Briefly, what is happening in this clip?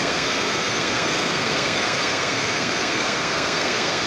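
Cloudburst debris flow: muddy water and rock pouring down a cliff face into a swollen river, a loud, steady rushing noise.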